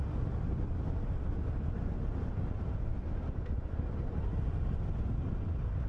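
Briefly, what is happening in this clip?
Harley-Davidson Iron 883's air-cooled V-twin engine running steadily while the bike is ridden, mixed with wind buffeting the microphone.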